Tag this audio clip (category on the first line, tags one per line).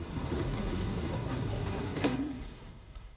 Sound effects > Other mechanisms, engines, machines
creak
door
doors
elevator
lift
mechanical
mechanism
metal
metalic
open
opening
squeal